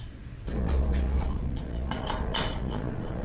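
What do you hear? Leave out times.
Light clicks and knocks of hands and a screwdriver working on a motorcycle's aluminium alternator cover and stator.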